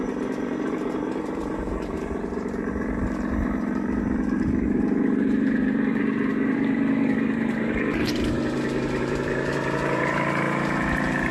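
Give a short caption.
LGB G-scale model of an ÖBB class 2095 side-rod diesel running with its passenger cars.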